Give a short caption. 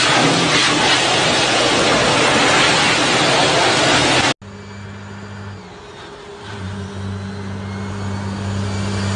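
A loud, steady hiss of vapour pouring out of a truck's engine bay, with a low steady hum underneath. After a sudden cut, a truck drives past on a road, its engine note growing louder as it approaches and fading as it goes by.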